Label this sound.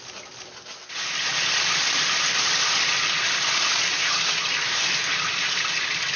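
water tap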